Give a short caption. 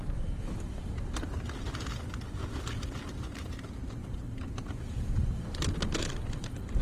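Plastic bags and cat-food packets rustling and crinkling as they are handled, over a steady low rumble.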